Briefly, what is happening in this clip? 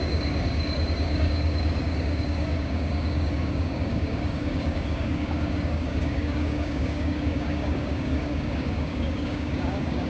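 Train running with a steady low rumble.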